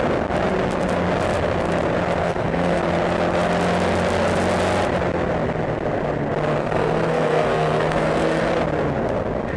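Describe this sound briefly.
Race car engine heard from onboard, running hard at racing speed. The engine note rises as it accelerates and falls away as it backs off, over a constant loud rush of noise.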